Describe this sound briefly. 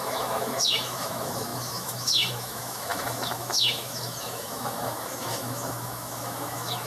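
A bird giving short, thin, high calls, each a quick downward sweep.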